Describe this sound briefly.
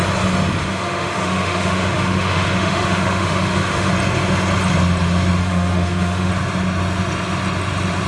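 Kubota DC70 rice combine harvester running steadily while cutting and threshing rice.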